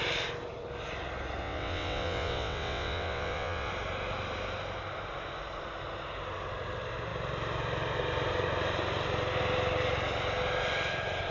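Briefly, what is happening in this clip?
Turbine engine and main rotor of a giant scale model Bell 206 JetRanger helicopter (3.3 m rotor) in flight: a steady turbine whine over rotor noise.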